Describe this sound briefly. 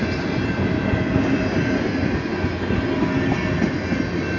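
Freight train cars, tank cars and a covered hopper, rolling past at close range: a continuous rumble and clatter of steel wheels on the rails.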